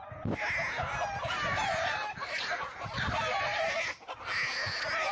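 Hen squawking and clucking in alarm as it fights off a small dog, over a dense noisy rush. It starts with a sharp knock about half a second in and drops away briefly about four seconds in.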